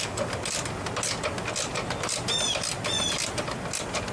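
Ratchet wrench clicking in quick, uneven strokes as bolts on a reel mower's steel handle brace are run down, with a short metallic squeak on some strokes.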